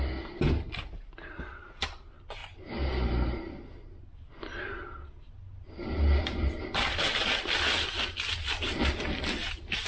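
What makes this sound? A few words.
wax paper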